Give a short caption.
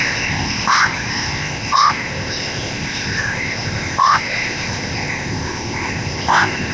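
Birds calling: about sixteen short, sharp calls at irregular intervals, over a steady high-pitched background chorus.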